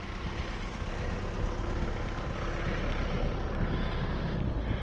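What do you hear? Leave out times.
Wind buffeting the microphone of a camera on a moving bicycle, a steady low rushing noise.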